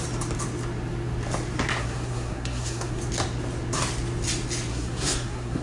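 A few scattered light clicks and rustles of small objects being handled, over a steady low hum.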